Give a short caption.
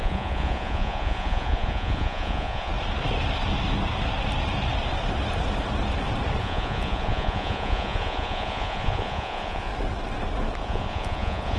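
Wind rushing over the microphone with the steady rumble of a speed trike's wheels rolling fast on asphalt, at around 40 to 60 km/h. Its hard plastic-sleeved rear wheels slide on the road through the drift.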